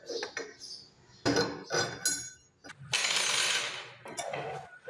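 Chrome-plated adjustable wrench and a bent steel wire being handled on a work table: a string of metallic clinks and knocks, with a longer rustling stretch lasting about a second around the middle and a sharp knock at the end.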